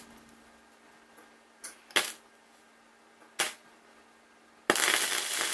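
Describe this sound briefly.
MIG welder laying tack welds on a steel bonnet-brace section at a high amperage setting.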